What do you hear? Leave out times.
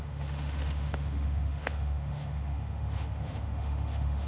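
A few small rocks ticking and rattling as they are dropped by hand into a cardboard confetti-cannon tube.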